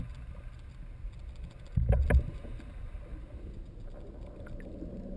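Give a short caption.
Underwater sound picked up by a submerged camera.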